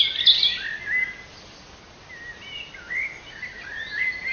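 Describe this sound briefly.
Wild songbirds singing.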